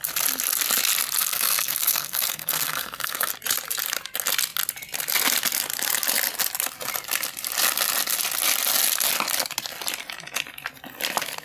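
Plastic packaging of motorcycle spare parts crinkling and rustling in the hands as it is handled and opened, with a steady run of irregular crackles and small clicks.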